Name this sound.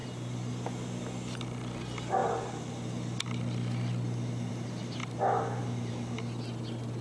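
dog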